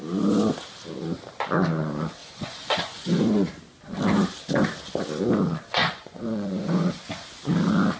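Puppy growling in a string of short growls while tugging on a rope toy, with one sharp knock about five and a half seconds in.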